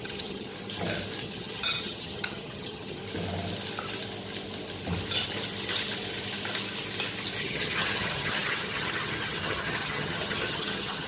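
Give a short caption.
Raw chicken pieces sizzling as they go into hot oil with sautéed garlic, onion and ginger in a stainless steel pot, with scattered knocks and scrapes as the pieces are dropped in and stirred with a wooden spoon.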